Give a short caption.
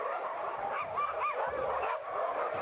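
A chorus of many sled dogs barking, yipping and whining over one another without a break, the excited din of a team eager to run.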